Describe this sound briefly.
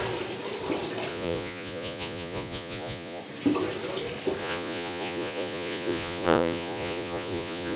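Bathtub faucet running steadily into the tub, with splashing and a few sharp knocks as water is poured over a dog from a plastic cup.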